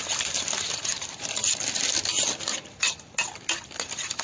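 Metal spoon stirring beaten egg with crushed potato chips and chopped vegetables in a bowl, the chips rustling and scraping. A few sharp taps of the spoon come near the end.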